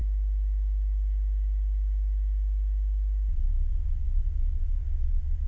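A steady low electrical hum, mains hum on the sound system, with nothing else heard over it.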